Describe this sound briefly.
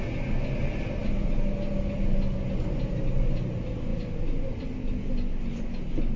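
Coach bus heard from inside the cabin while under way: steady engine hum and road noise.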